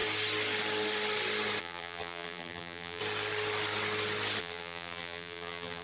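Electric radio-controlled model helicopter flying in a large hall: a steady motor and rotor hum over a rush of air that eases off about two and a half seconds in.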